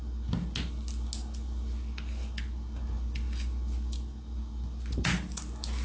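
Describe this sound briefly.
Diamond painting drill pen picking up drills from a plastic tray and pressing them onto the canvas: scattered small clicks and taps at an uneven pace, over a steady low hum.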